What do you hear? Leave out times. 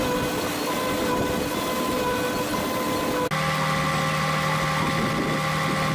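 A concrete truck's diesel engine and pouring machinery run steadily, with a whine held on a few steady pitches.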